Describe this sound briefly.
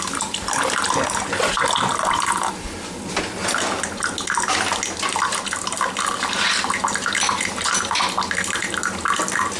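Keurig K-Slim single-serve brewer dispensing hot water into a ceramic mug: an irregular splashing and dripping stream into the half-full cup, with a steady low hum under it. It is the first cleaning brew, so the water runs without a pod.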